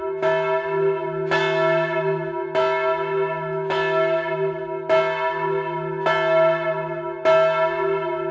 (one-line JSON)
{"title": "Rue de l'Église, Rumegies, France - Rumegies (Nord) - église", "date": "2021-04-29 10:00:00", "description": "Rumegies (Nord)\néglise - la volée automatisée", "latitude": "50.49", "longitude": "3.35", "altitude": "29", "timezone": "Europe/Paris"}